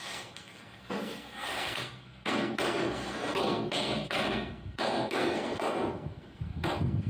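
Sharp knocks of a hand striking the face of a large wall tile, bedding it into the combed adhesive behind it. The knocks start about two seconds in and come roughly twice a second.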